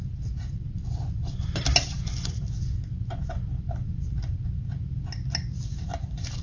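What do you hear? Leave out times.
Light scattered clicks and taps from handling paper craft pieces and tools on a work table, over a steady low hum.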